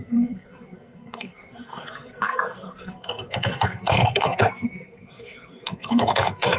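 Computer keyboard being typed on in quick flurries of clicks, busiest about three and a half seconds in and again near the end.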